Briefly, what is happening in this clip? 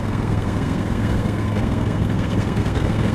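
2008 Honda Shadow 750 Aero's V-twin engine and exhaust running steadily while the motorcycle cruises, heard from the rider's seat.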